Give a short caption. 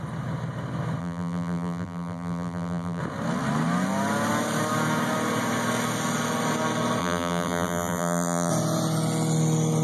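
Single-engine piston tow plane going to takeoff power on an aerotow launch.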